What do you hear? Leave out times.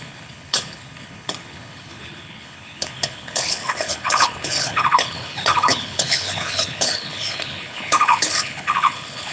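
Chopped onion sizzling in hot mustard oil in an aluminium kadai, stirred with a metal spatula that scrapes and taps the pan.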